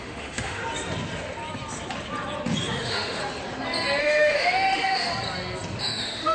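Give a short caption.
Basketball game on a hardwood gym floor: the ball bouncing and dribbling.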